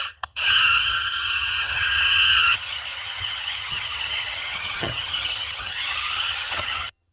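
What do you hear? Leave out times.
Electric drive motors and gearboxes of a toy remote-control twisting stunt car whining, the pitch rising and falling as the car speeds up and slows.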